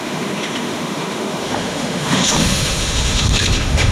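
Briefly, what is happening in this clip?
Ducks quacking.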